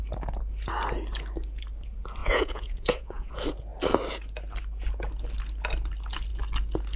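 Close-miked eating: wet chewing and mouth clicks, with a few louder bites into glazed grilled eel about halfway through.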